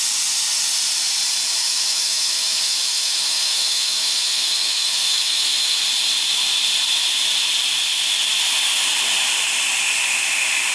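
Rocket candy motor (60/40 potassium nitrate and sugar, no additives) burning with a steady, loud hiss of exhaust, its pitch slowly falling.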